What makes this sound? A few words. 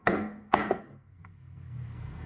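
hammer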